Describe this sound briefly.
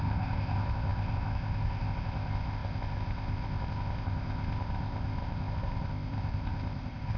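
JCB 3DX backhoe loader's diesel engine running steadily as the backhoe arm digs and lifts.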